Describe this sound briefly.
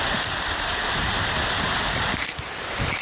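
Steady rush of a fast river running over shallow rapids.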